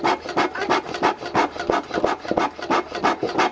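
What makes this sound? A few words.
bellows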